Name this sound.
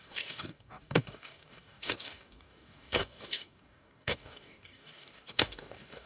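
spade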